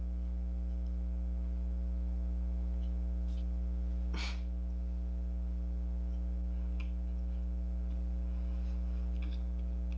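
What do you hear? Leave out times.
Steady low electrical hum, with soft crunching and mouth clicks from chewing dry gingerbread a handful of times.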